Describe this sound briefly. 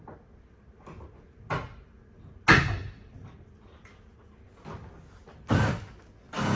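Scattered knocks and clatter on the hollow plastic shell of a hunting blind.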